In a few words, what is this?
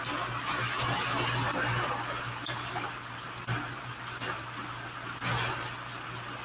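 computer mouse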